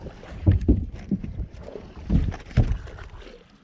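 Irregular low thumps and rumble of people moving on a bass boat's carpeted deck, picked up by a body-worn camera, loudest about a second in and again between two and three seconds in.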